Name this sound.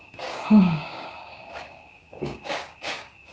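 sigh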